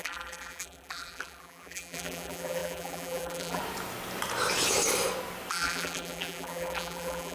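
Metal spoon and fork clinking and scraping against a glass baking dish while scooping up lomi noodles and broth, with a few sharp clicks, and chewing.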